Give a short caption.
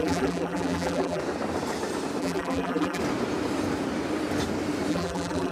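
Double-stack container train cars rolling past at speed: a steady noise of steel wheels on rail with a light clickety-clack.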